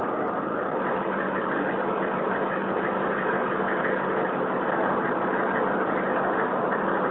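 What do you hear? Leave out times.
An engine running steadily with a constant low hum.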